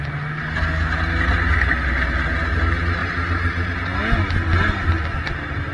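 Arctic Cat XF 8000 snowmobile's two-stroke 800 twin running under throttle, getting louder about half a second in, with the revs dipping and rising a few times near the end.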